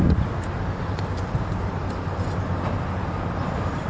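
Steady low rumble of city traffic, with a brief low thump just after the start and a few faint scattered clicks.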